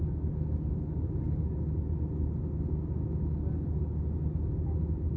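Steady cabin noise inside an Airbus A320-family airliner on its approach: an even, low drone of engines and airflow, with a faint steady hum above it.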